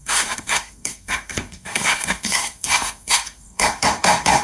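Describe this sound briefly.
Metal spoon stirring and scraping a thick toothpaste-and-salt slime mixture in a plastic cup, in bursts that stop and start.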